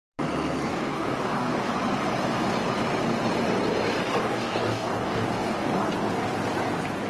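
Train running on the track just after clearing a level crossing: a steady noise of wheels on rails that eases slightly near the end.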